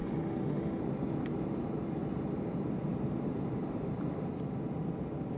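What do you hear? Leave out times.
Airbus A319 taxiing, heard from inside the passenger cabin.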